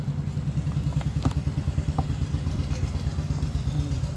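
An engine running steadily at idle, a low, evenly pulsing drone, with a few light clicks a second or two in as the cardboard phone box is handled and opened.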